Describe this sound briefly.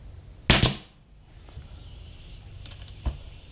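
Pneumatic brad nailer firing brads into wooden boards.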